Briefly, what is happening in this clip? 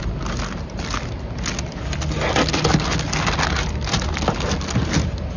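Parchment paper crinkling and rustling in irregular crackles as crescent roll dough is unrolled and pressed flat on it, over a low steady wind rumble.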